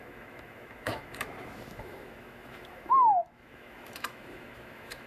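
Light metallic clicks of AR-15 trigger and hammer parts being worked into a lower receiver: a sharp click about a second in, another just after, and two more near the end. About three seconds in comes the loudest sound, a short falling hoot from a person.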